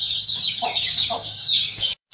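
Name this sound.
birds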